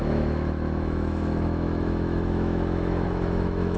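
Mondial SFC 50 cc scooter engine running steadily under way, its pitch easing slightly then holding. Two short high-pitched ticks near the end.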